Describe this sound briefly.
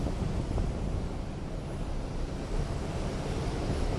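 R142 subway car running between stations, heard from inside the car: a steady rumble of wheels on the rails with a rushing roar.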